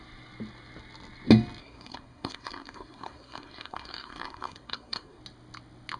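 A single heavy thump about one and a half seconds in, then just-boiled water poured from a kettle into a ceramic mug, splashing in short uneven spurts until about a second before the end.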